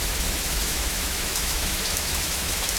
Orzechowa, Gostyń, Polska - Summer Rain and Thunder
This is a recording of rain with thunder made in the backyard garden in the evening. Usi Pro microphones were used in AB position on a Rode Stereo Bar with Sound Devices MixPre-6-II.